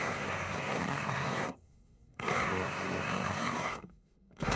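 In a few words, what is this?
reciprocating saw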